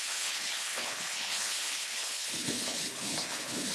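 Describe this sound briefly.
Tomato chunks sizzling loudly in hot oil in a wok, stir-fried with a metal ladle that knocks against the pan now and then.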